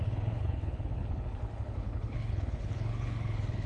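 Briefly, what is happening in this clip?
Small motorcycles ridden at low speed, their motor note rising and falling with the throttle, over a steady wind rumble on the handlebar microphone.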